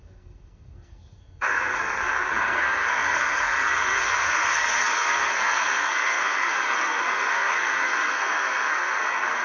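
Outdoor street-corner recording played back through laptop speakers: a steady, hiss-like rushing noise, like wind and traffic, that starts abruptly about two seconds in.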